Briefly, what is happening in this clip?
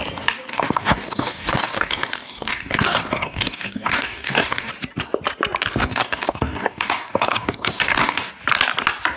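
A clear plastic blister pack and its card backing crinkling and crackling in the hands as a toy package is handled and pulled apart, in a run of irregular sharp crackles.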